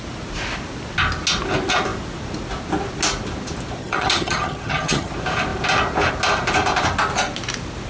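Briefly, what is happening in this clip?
Small metal clicks and rattles of machine screws and locking nuts being fitted by hand to fasten the powder-coated metal top shell to the case bottom. The sounds come as a few isolated ticks.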